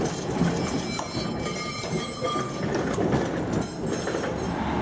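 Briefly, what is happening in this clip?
W-class tram rolling slowly over curved track, its steel wheels squealing in short high tones a few times over a steady rumble and clatter of wheels on rail.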